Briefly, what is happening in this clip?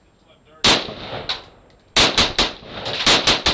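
DPMS Panther Lite 16 AR-15 carbine in .223 firing: a few spaced single shots.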